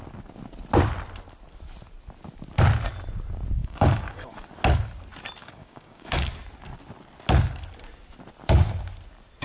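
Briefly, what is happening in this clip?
Axe chopping into the trunk of a dead standing pine to fell it.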